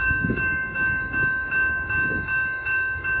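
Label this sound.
level crossing bell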